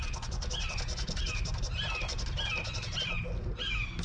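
Rapid scratching of a poker-chip scratcher across the latex of a scratch-off lottery ticket. Over it a bird repeats a short chirping call every half second or so.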